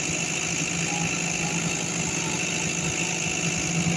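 A 30 kVA generator set running steadily, heard close up: an even engine hum with a faint steady high whine on top.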